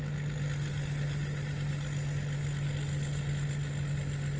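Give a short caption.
Rice combine harvester running steadily: a deep, even engine hum with a thin high whine over it that creeps slightly higher.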